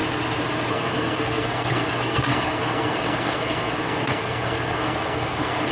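Two sharp clicks, about two and a half seconds in and again near four seconds, of a screwdriver knocking against the receiver's metal chassis, over a steady low hum.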